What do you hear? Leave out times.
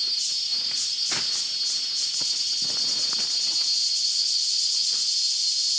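Steady high-pitched drone of forest insects.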